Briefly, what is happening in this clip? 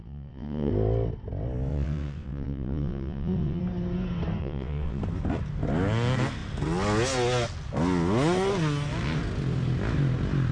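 Several dirt bikes racing past one after another on a muddy track, their engines revving up and down through the gears as each goes by.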